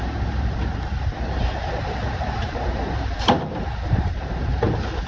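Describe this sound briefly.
Fishing boat's engine running steadily under a wash of wind and breaking waves against the hull in a rough sea.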